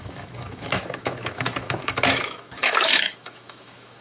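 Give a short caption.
A hand-cranked die-cutting machine runs a plate sandwich through its rollers, a low rumble lasting about a quarter of a minute. Sharp clicks and clacks come from acrylic cutting plates and a metal die being stacked and taken apart.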